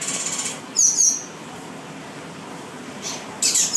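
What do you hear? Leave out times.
Male black-and-white seedeater singing.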